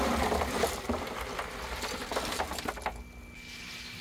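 Shells and small filter balls clattering and clinking against each other and against a plastic basin as they are tipped into a biological filter drum. The clatter stops about three seconds in, leaving a faint steady hum.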